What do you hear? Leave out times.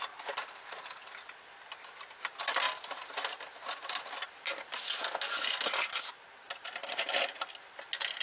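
Hands working inside an opened AV receiver: an irregular run of small clicks, taps and scrapes of metal and plastic parts as a screwdriver works loose the connectors and circuit boards.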